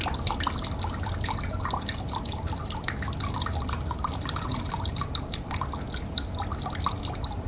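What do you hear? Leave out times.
Water trickling and dripping steadily: many small, quick drips over a low, steady rumble.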